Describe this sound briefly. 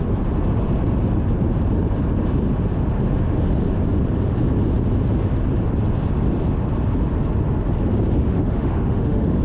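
Steady low rumble of a moving vehicle: road and wind noise that runs on without a break and is heaviest in the low end.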